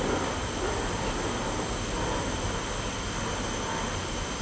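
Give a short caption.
Steady outdoor background noise: a low rumble with an even hiss over it and a faint steady high hum.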